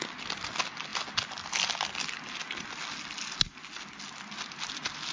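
Small clear plastic bag crinkling as fingers handle it and work it open to get at the button-cell battery for a lavalier microphone: a stream of light, irregular crackles, with one soft bump a little past three seconds in.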